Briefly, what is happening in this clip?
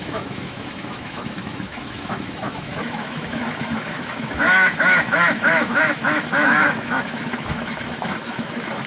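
Domestic ducks quacking.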